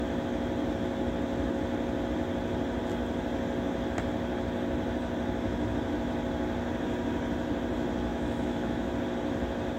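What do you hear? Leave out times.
A steady machine hum with several steady low tones over an even hiss, unchanging throughout.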